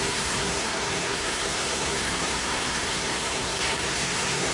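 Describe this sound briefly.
Chicken and cabbage sizzling steadily in a stainless steel frying pan, over a faint steady hum, with a few light clicks as metal tongs touch the pan.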